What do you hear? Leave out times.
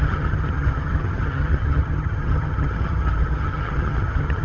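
Wind rushing over a rider-mounted camera's microphone, with irregular dull thuds of a horse's hooves on a sandy track as the horse moves at speed.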